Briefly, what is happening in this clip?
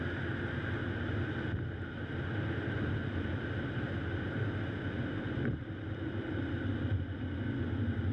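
Steady tyre and wind noise of a car driving along a street, picked up by a camera mounted low on the outside of the car.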